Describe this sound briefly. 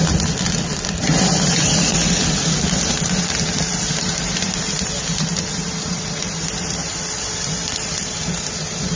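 Picanha sizzling over hot charcoal on a kamado grill.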